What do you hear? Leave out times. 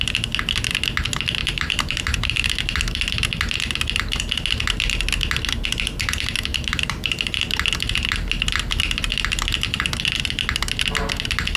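Steady, fast typing on a Freebird TKL custom mechanical keyboard: gasket-mounted on a POM plate, with lubed Pochi switches and GMK doubleshot ABS keycaps. The keystrokes come as a dense, unbroken run of crisp clacks.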